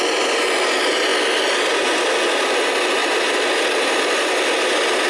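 Steady, loud FM static hiss from an amateur radio transceiver tuned to the ISS downlink on 145.800 MHz FM, with no signal on the channel: the noise an open FM receiver gives between transmissions.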